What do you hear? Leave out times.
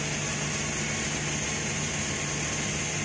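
Steady hum and hiss of running machine-shop machinery around a DMG Mori NHX 8000 horizontal machining center, a constant low drone under a high hiss with no change in pitch or level.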